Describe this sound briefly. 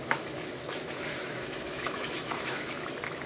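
Chicken pieces frying and bubbling in masala gravy in a steel kadhai, a steady sizzle, with a steel spatula clinking and scraping against the pan now and then as it is stirred.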